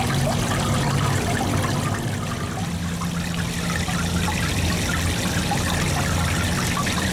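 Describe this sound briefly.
Water fountain spraying through a soft-spray hose nozzle and falling back into a plastic basin.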